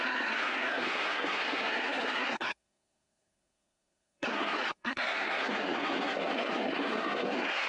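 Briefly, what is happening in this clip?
Steady in-cabin drone of a Piper Cherokee 160's four-cylinder Lycoming engine and propeller in level flight.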